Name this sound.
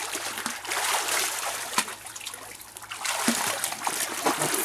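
splashing water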